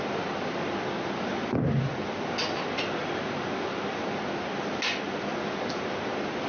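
Weight plates clanking on a barbell sleeve as plates are changed on a Smith machine bar: one heavy clank with a short ring about one and a half seconds in, then a few lighter metallic clicks.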